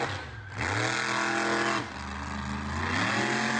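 Monster truck engine revving hard in repeated surges, its pitch climbing and falling three times as the throttle is worked. The sound drops out for an instant near the start.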